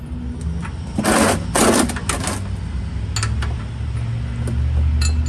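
Ratcheting wrench clicking in quick runs as it works the oil drain plug loose, the loudest runs about a second in, then scattered single clicks and a sharp metallic rattle near the end.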